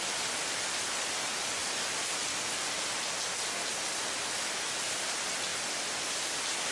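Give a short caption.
Heavy monsoon rain pouring down, a steady, even hiss that holds at one level throughout.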